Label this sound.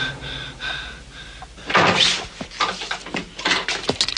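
film soundtrack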